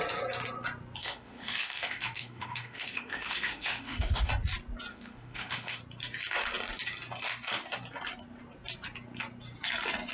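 Crinkling and crackling of a trading-card pack's wrapper being torn open and handled, in dense irregular crackles, with a few low thumps about three and a half to four and a half seconds in.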